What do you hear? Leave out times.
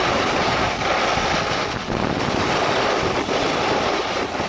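A snowboard sliding and carving over packed snow, a steady scraping hiss that rises and falls with the turns, mixed with wind rushing over the microphone.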